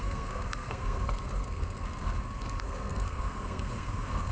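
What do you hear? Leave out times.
Motorcycle engine running steadily under load while the bike climbs a hill, with a low rumble and scattered small ticks.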